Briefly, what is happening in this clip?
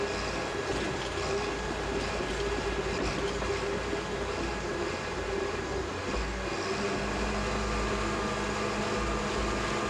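Cat D6K bulldozer's diesel engine running steadily under load as the machine pushes dirt with its blade.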